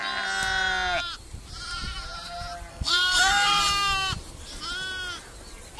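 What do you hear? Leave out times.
Lambs bleating: about half a dozen wavering calls at different pitches, some overlapping, one after another with short gaps.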